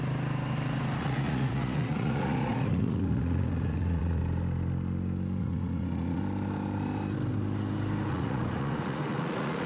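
Motorcycle engine of a tricycle (motorcycle with sidecar) running under way, heard from the passenger seat. About three seconds in its pitch drops, then climbs slowly as the ride goes on.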